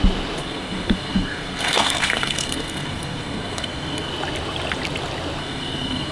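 Hooked carp splashing at the surface close to the bank as it is played in, with one burst of splashing about two seconds in and a few lighter splashes and dull knocks around it.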